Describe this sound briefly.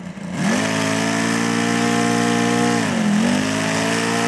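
ASP 400 radial engine of a large model Corsair running on the ground under throttle.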